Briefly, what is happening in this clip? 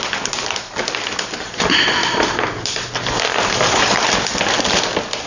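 A stiff sheet of Opti-Rite self-adhesive dry-erase film being unrolled and handled, crinkling and crackling with many small, irregular sharp clicks.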